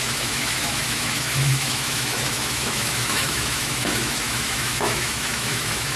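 Chicken pieces sizzling in hot oil in a wok, a steady frying hiss, with a couple of sharp clicks about four and five seconds in as chicken gizzards are tipped in from a plate.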